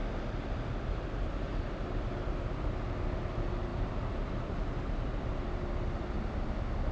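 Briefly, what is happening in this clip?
Ferry Kuniga's engines running as she manoeuvres in the harbour: a steady low drone with a faint hum that comes and goes.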